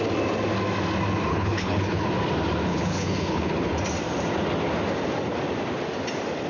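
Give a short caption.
A double-stack intermodal freight train's well cars roll past with a steady loud rumble and clatter of wheels over the rail.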